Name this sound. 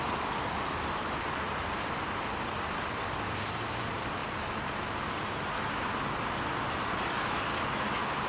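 traffic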